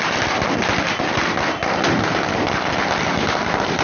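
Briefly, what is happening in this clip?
Firecrackers bursting on the ground in a rapid, unbroken crackle of loud bangs.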